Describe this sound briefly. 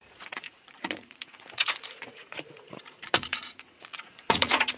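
A car tyre rolling onto objects and crushing them.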